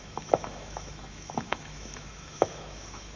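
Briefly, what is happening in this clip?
Footsteps.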